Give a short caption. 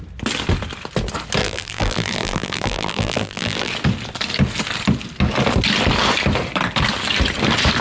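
Rubber mallet striking a thick coating of freezing-rain ice on a truck's windows and body.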